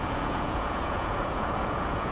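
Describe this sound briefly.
Dualtron X Limited electric scooter riding at speed: heavy wind rush on the microphone and tyre noise, with a steady motor whine.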